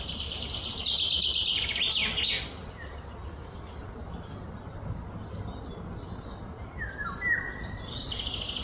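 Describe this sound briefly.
Birds calling outdoors.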